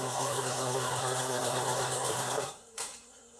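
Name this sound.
sewing machine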